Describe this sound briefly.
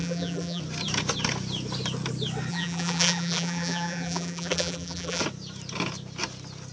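Chickens clucking and fluttering, with scattered clicks and rustling.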